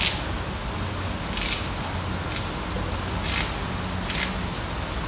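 Leafy greens being stripped from their stems by hand: short, sharp rustling snaps, six or so at irregular intervals of about a second.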